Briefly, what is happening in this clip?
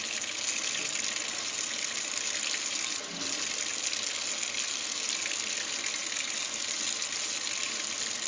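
Kitchen faucet running into a stainless steel sink, the stream splashing over a knife blade held under it and wiped with a cloth.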